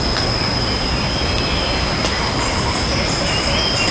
三角崙, 埔里鎮桃米里 - Birds and Frogs sound
Birds singing, face the woods
Zoom H2n MS+ XY